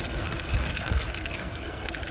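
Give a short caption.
Wind rushing over the microphone of a moving bicycle, over a steady road-noise hiss.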